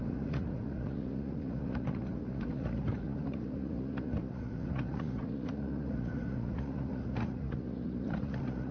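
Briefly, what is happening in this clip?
JCB 4CX backhoe loader's diesel engine running steadily under load while the backhoe arm digs and dumps soil, with scattered short knocks and clanks from the bucket and arm.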